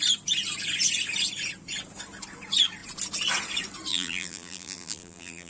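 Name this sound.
budgerigar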